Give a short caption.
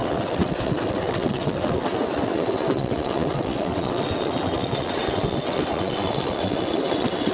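Two English Electric Class 20 diesel locomotives, 20118 and 20227, working hard in tandem at the head of the train, heard from a carriage behind them together with the clatter of wheels over rail joints.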